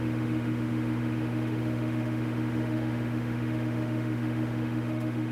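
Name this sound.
motor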